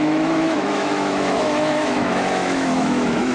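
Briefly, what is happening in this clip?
Opel Commodore B race car's straight-six engine at full throttle on a hillclimb, climbing in pitch and dropping back at each gear change.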